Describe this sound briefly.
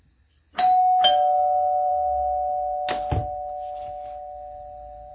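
Two-tone doorbell chime: a higher ding.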